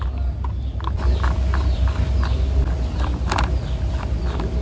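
Small screwdriver driving a screw into the plastic body of a toy car: faint, irregular clicks and ticks of the screw and driver working in the plastic, with one sharper click about three and a half seconds in.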